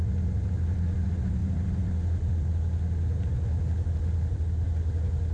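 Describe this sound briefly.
A light aircraft's piston engine and propeller running steadily at climb power, heard from inside the cockpit as a loud, even drone.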